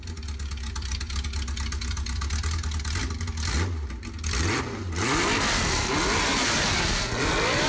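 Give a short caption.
Late-1970s Honda Gold Wing GL1000 flat-four motorcycle engine in a homemade dune buggy, running loud and being revved in several blips that rise and fall in pitch.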